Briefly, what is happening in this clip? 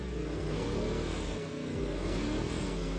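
Side-by-side UTV engine revving up and down over and over as the throttle is worked.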